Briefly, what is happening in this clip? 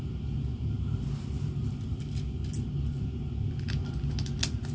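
Plastic LEGO bricks clicking and rattling as pieces are picked from a loose pile and pressed onto a partly built model.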